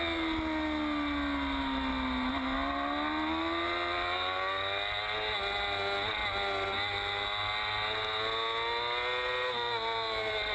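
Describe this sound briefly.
600 cc sport bike engine at high revs, heard onboard with wind rush.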